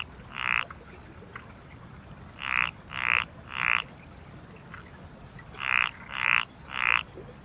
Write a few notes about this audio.
Frogs in rice paddies and irrigation water running in a ditch in Hayashi, Ritto City, Shiga Prefecture Japan. Recorded at about 02:00 on July 16, 2013 with an Audio-Technica BP 4025 microphone and an Olympus LS100 recorder. We can hear low frequency rumble from the Meishin Expressway and Japan Route #1. WLD 2013